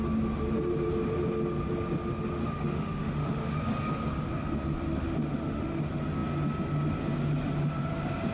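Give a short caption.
Steady running noise of a moving passenger train, heard from aboard, with a faint whine that rises slowly in pitch.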